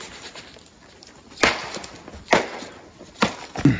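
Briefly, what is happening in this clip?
Footsteps and snapping twigs on a forest floor strewn with branches and debris: a string of sharp clicks and cracks.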